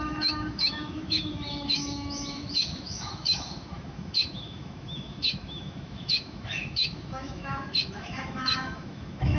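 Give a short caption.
Young barn swallow chirping over and over.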